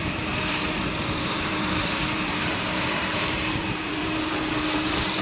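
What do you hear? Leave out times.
ARGO 4000 self-loading concrete mixer's diesel engine running steadily with a constant hum, driving its hydraulics as the loading bucket is raised.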